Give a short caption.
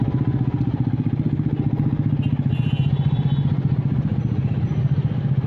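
Motorcycle engine running close to the microphone.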